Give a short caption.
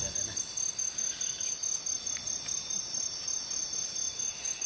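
Insect chorus: a steady, high-pitched, rapidly pulsing trill.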